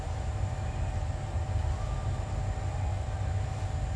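Commercial kitchen ventilation running: a steady low rumble with a faint constant whine over it.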